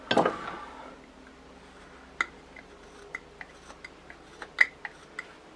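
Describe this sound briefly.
Carving knife making short, sharp cuts into a small wooden figure.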